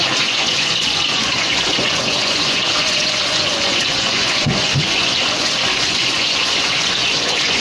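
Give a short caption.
Whole catfish deep-frying in hot oil in a wok: a steady sizzle of bubbling oil.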